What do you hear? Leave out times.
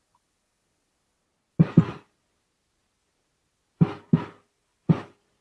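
Seven short knocks or taps heard over a video call.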